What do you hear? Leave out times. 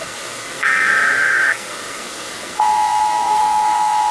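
Emergency Alert System monthly test broadcast by 95.9 WATD-FM, played through an iPad's speaker.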